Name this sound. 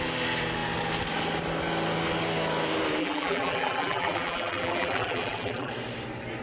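go-kart engine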